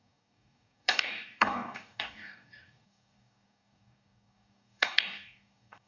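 Snooker balls clicking as two shots are played, about half a second in and again about four and a half seconds in. Each starts with a sharp double click, cue tip on cue ball and then cue ball on object ball, followed by a few lighter knocks.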